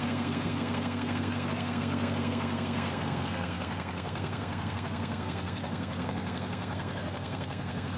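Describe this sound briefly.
Concrete mixer's engine running steadily.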